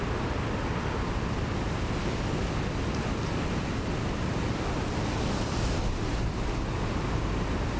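Strong storm wind buffeting the microphone: a steady rushing noise with a constant low rumble.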